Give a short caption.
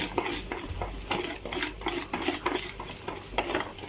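Wire whisk beating a semolina batter for basbousa in a plastic bowl.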